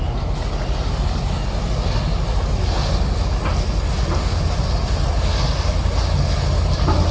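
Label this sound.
boat engine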